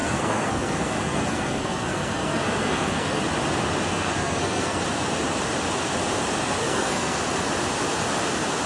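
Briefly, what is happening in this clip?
Ocean surf breaking and washing up the beach: a steady rush of foaming waves.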